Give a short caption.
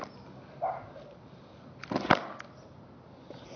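Skateboard clacking on asphalt as the rider tries to pop it.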